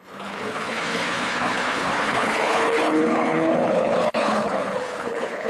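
Lamborghini supercar engine accelerating hard away from a standstill. The engine note climbs in pitch and is loudest about three and a half seconds in, then fades as the car pulls away.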